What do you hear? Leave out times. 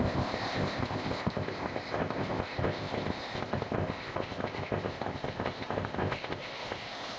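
Air-conditioning condenser fan running, a steady rush of air blowing up through the top grille with wind buffeting the microphone.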